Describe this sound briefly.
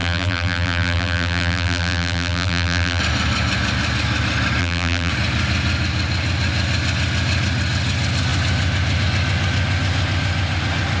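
Diesel freight locomotive engine running steadily with a deep rumble.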